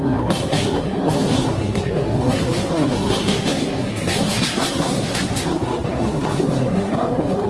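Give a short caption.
Indian Railways train running at speed, heard from aboard: a steady rumble and rattle of wheels on the rails.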